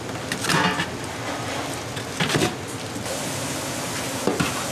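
Cooking clatter at a chicken-feet grilling stall: a few sharp knocks, the first ringing briefly, over a steady hiss.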